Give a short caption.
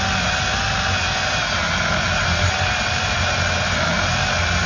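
Alloyman 20V cordless mini chainsaw cutting through a dense magnolia log. The electric motor and chain run steadily under load, struggling in the hard wood.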